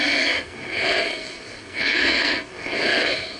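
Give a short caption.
A person's nasal breathing close to the microphone.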